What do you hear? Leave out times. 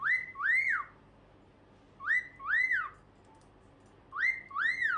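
Cockatiel whistling the same short phrase over and over.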